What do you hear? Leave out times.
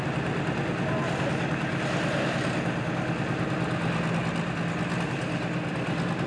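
International 1066 pulling tractor's turbocharged diesel engine running at full power under the load of the sled.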